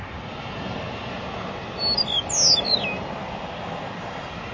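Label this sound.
airplane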